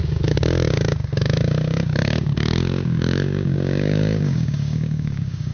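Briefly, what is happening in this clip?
Kawasaki KLX140L dirt bike's small single-cylinder four-stroke engine revving hard, its pitch rising in several pulls as it accelerates up through the gears, through an aftermarket exhaust pipe.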